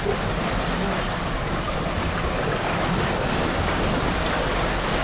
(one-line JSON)
{"title": "Chania, Crete, at the lighthouse", "date": "2019-05-06 10:50:00", "description": "on the stones at the lighthouse", "latitude": "35.52", "longitude": "24.02", "altitude": "2", "timezone": "Europe/Athens"}